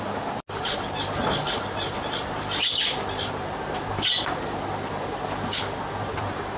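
A small bird chirping a few short, high calls, loudest about two and a half and four seconds in, over a steady low hum.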